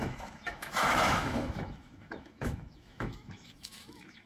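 Corrugated metal roofing sheet being handled and laid in place, with a loud rattling rush as the sheet flexes and slides at the start and again, loudest, about a second in, then a few sharp knocks of metal.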